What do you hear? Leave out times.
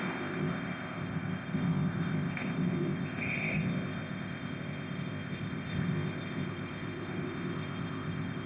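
Mini excavator's diesel engine running steadily under load as it digs and swings, with two sharp metallic clanks from the digging gear.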